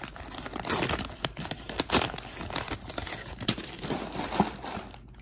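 Wax-paper wrapper of a 1985 Topps football pack being crinkled and torn open, a dense run of crackles that stops about four and a half seconds in.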